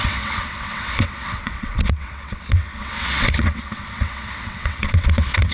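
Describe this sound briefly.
Skis hissing through snow and wind rushing over a helmet camera's microphone, with frequent low thumps as the skis bounce over the snow.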